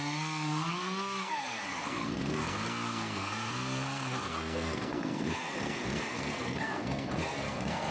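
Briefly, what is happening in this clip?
Two-stroke chainsaw cutting up fallen tree branches.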